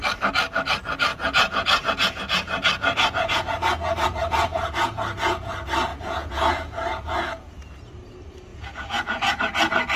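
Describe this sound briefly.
A rasp or file worked across a rosewood axe handle in quick back-and-forth strokes, in two runs with a short pause between them.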